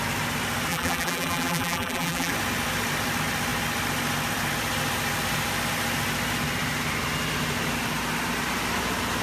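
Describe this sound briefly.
Aircraft ground air-conditioning unit (AC 2030DE) running steadily: a constant low machine drone with a hiss of air and fans over it.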